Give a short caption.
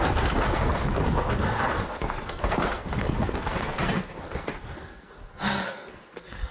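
Mountain bike riding fast down a rough, rocky trail. Wind buffets the microphone over a constant clatter of sharp knocks from the tyres and bike on rock.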